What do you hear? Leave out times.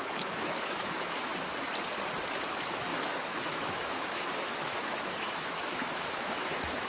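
Stream water running over stones, a steady rush.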